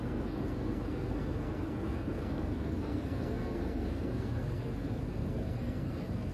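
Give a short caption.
A river tour boat's engine running steadily under way. It swells briefly.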